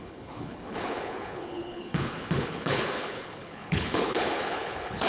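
A squash ball being struck by rackets and smacking off the court walls and floor: a series of sharp, echoing cracks spaced irregularly, about half a dozen over several seconds.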